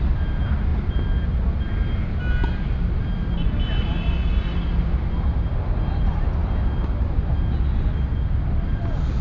東英公園網球場, East Dist., Taichung City - Next to the tennis court
Next to the tennis court, Traffic sound, Binaural recordings, Sony PCM D100+ Soundman OKM II
Taichung City, Taiwan, 1 November 2017